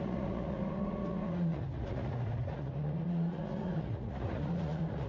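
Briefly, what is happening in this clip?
Skoda Fabia Rally2 evo rally car's turbocharged four-cylinder engine at full stage pace, heard from inside the cabin: the revs climb and drop again and again through quick gear changes and lifts for corners, over constant road noise from the gravel.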